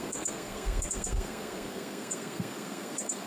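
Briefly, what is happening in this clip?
A dozen or so short, sharp high clicks at irregular intervals, several in quick pairs, over a faint steady background hiss.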